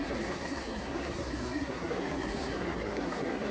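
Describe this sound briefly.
Freight train of tank cars and other freight cars rolling past close by, with a steady rumble of steel wheels on rail. Short high-pitched wheel squeals come and go.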